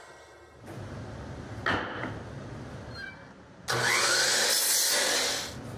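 Sliding miter saw running and cutting through a wooden furring strip. The loudest cut comes about halfway through and lasts nearly two seconds. Short sharp knocks come before it and near the end.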